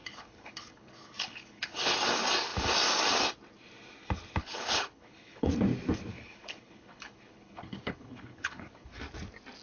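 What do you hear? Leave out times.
Close-miked eating sounds: utensils knocking and scraping against a dish, with several short noisy bursts.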